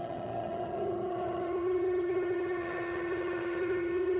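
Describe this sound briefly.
CNC wood lathe roughing a spinning rolling-pin blank at high feed.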